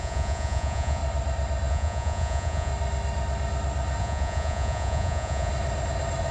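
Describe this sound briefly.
EMD WDP4-class diesel locomotive pulling away under power.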